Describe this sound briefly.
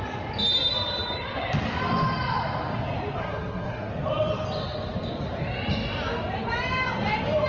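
Basketball game heard from the stands of a gym: a ball dribbling on the hardwood, sneakers squeaking, and players and spectators calling out, echoing in the large hall.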